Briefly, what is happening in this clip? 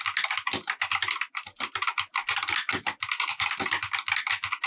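Fast continuous typing on a Corsair K70 RGB TKL OPX tenkeyless mechanical keyboard with OPX linear optical (red) switches: a dense run of keystroke clacks.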